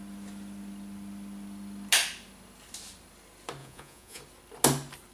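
Steady electrical hum from a variac-fed halogen lamp circuit cuts off with a loud, sharp switching click about two seconds in, as the power to the lamp is switched off. A few lighter clicks follow, then a second loud click near the end.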